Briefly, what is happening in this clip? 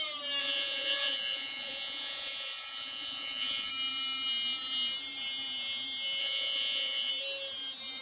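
Electric die grinder mounted on a lathe tool post, its small abrasive cut-off wheel grinding a slot into a turning steel bar: a high-pitched motor whine over a hiss of grinding. The whine sags in pitch and recovers a few times as the wheel bites.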